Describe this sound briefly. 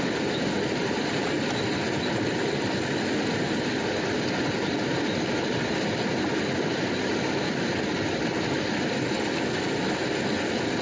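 Shallow stream rushing steadily over a rippled, stony riffle: a constant, even water noise.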